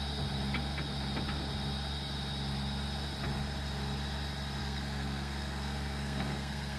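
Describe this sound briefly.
Caterpillar crawler dozer's diesel engine idling steadily.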